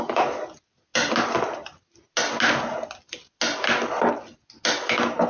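White plastic spatula folding peas into a thick cream-and-mayonnaise salad in a large glass bowl: five stirring strokes about a second apart, each a short scrape and clink of plastic against the glass.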